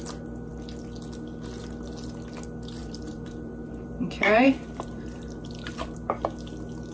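Thick, creamy macaroni scraped out of a bowl with a wooden spoon and dropping into glass baking dishes: faint soft wet plops and light taps, with a steady low hum underneath.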